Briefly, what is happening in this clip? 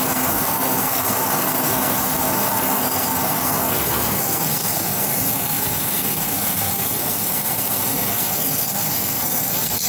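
Crankshaft grinding machine running: the grinding wheel works a Suzuki Swift crankshaft journal under flowing coolant, a steady machine hum with a hiss of coolant and grinding.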